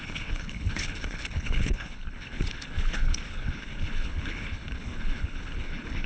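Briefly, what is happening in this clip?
Mountain bike riding fast down a gravel trail: a steady rumble of wind and tyres on loose gravel, with sharp knocks and rattles from the bike over bumps.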